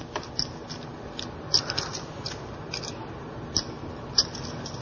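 Poker chips clicking as a player handles his chip stack: short, sharp, irregularly spaced clicks over quiet room tone.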